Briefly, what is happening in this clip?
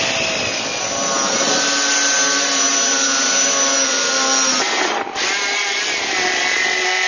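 Electric drill running with a hinge-boring bit, cutting a concealed-hinge cup hole through a drilling jig into a laminated board.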